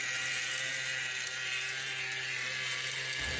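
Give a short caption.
Automatic wire-fed welding machine arc-welding a rod end onto a hydraulic cylinder rod: a steady buzzing hiss of the arc with a machine whine.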